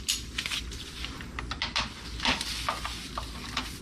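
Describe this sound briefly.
Hand socket ratchet clicking as a starter mounting bolt is turned in. A few scattered clicks come first.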